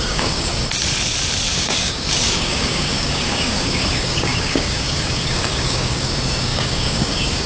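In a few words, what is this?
rooster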